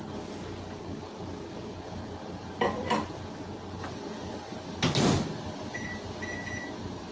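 Over-the-range microwave being loaded: a few clicks and knocks as the egg cooker goes in, then the door shut with a loud thump about four and a half seconds in, followed by a few short keypad beeps as the time is set.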